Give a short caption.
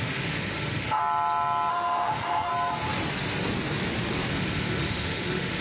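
Steady street traffic noise.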